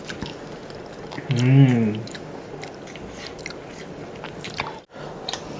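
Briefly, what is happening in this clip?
Close-miked chewing and wet mouth sounds of people eating masala pav, a soft butter-fried bread roll stuffed with spiced vegetables, with small smacks and clicks throughout.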